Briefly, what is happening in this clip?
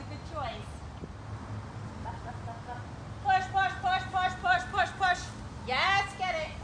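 A woman's excited, high-pitched voice praising a dog.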